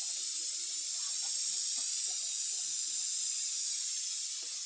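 Pressure cooker blowing off steam through its propped-open weight valve: a steady, loud hiss. The pressure is being vented so that the lid can be opened safely.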